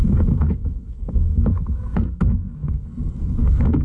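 Wind rumbling on the microphone aboard a small fishing boat, with a steady low hum underneath. Several short, sharp clicks and knocks are scattered through it.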